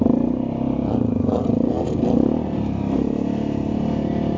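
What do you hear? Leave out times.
ATV engine running continuously while riding, its pitch rising and falling with the throttle several times.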